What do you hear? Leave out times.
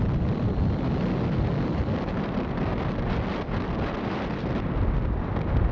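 Wind buffeting the microphone on a moving open vehicle, over a steady rumble of engine and road noise.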